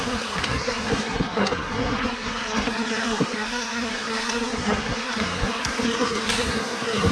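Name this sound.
bee swarm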